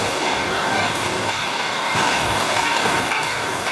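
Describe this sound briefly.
Concrete roof tile production line machinery running.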